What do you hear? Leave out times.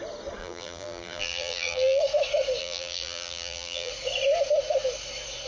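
Wild birds calling.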